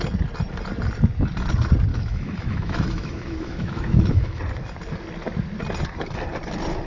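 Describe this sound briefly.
Mountain bike riding down a dirt forest trail: a constant rattle and clatter of the bike over roots and stones, with tyre rumble.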